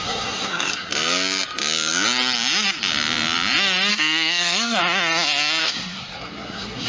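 Mini motocross bike engines revving hard and easing off, the pitch climbing and falling again and again as the bikes accelerate through the turns.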